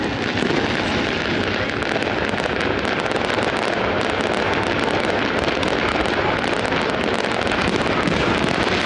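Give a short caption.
Fireworks going off continuously as a dense, steady crackle, with no separate big bangs standing out.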